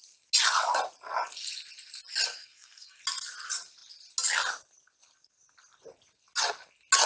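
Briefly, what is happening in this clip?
Metal spatula scraping and clinking against a metal karahi as moong dal with fish heads is stirred, in irregular strokes with short pauses between them.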